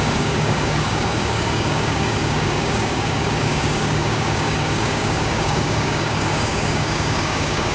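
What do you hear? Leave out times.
Belt-driven electric motors of a recycling machine running steadily, with a constant low hum under an even mechanical whir.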